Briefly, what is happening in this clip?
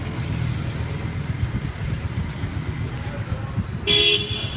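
Steady low rumble of vehicle engines and traffic.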